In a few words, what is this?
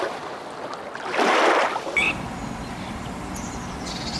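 animal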